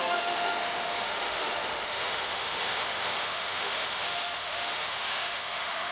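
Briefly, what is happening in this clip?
A wooden spatula stirring and scraping sliced onions around an aluminium pressure-cooker pot.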